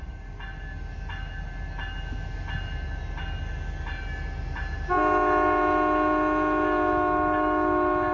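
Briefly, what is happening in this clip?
Amtrak Siemens Charger diesel locomotive arriving at a station.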